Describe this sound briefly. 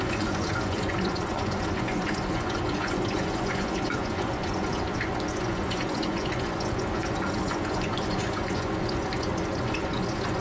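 Milkfish frying in oil in a lidded pan: a steady sizzle with a few sharp pops of spattering oil.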